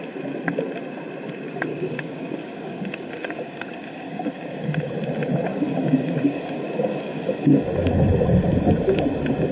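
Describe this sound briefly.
Scuba regulator breathing heard underwater through a camera housing: short hissing inhalations and exhalations of rumbling bubbles, about three breaths. Steady faint crackling of the reef runs underneath.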